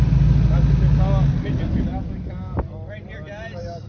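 Airboat engine and propeller running loud, then dying down after about a second and a half.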